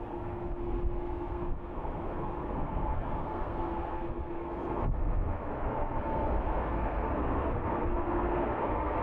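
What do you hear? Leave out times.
The two GEnx-1B turbofans of a Boeing 787-9 taxiing past at low power.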